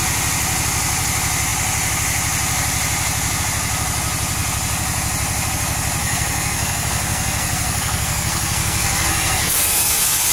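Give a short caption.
Band sawmill running steadily with a low drone, its blade cutting through a freshly felled log in two long spells of loud hissing.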